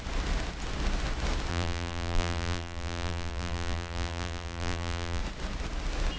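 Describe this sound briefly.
Steady loud hiss with a low electrical hum from an open microphone's noise floor.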